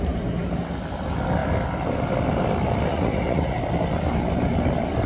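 Loud, steady rumble of a large vehicle, with a faint whine on top from about a second in.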